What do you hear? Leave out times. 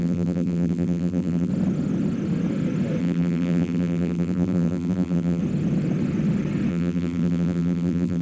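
Steady low rumble of a Zenit rocket's engines heard from far off as it climbs away, unbroken and level throughout.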